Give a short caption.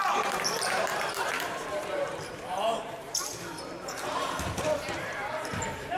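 Futsal match play in an echoing sports hall.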